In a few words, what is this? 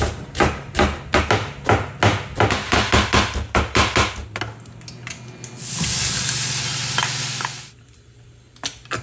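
frying pan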